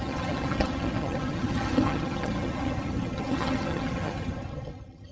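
Wind buffeting the microphone over small waves lapping in shallow water, a steady rushing noise with a low rumble that drops away abruptly about four and a half seconds in.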